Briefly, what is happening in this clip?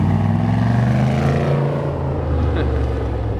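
1965 Corvette Sting Ray's 396 big-block V8 running through its side-mount exhaust with a steady low engine note.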